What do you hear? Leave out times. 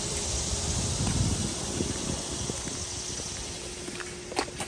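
Footsteps on brick paving.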